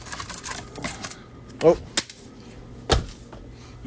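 Candy bars being pulled from a shelf display box: rapid clicking and rustling of wrappers and cardboard, then a sharp click and a louder knock near the end.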